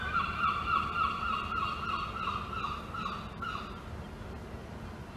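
Train horn held in one long note for about four seconds, then it stops.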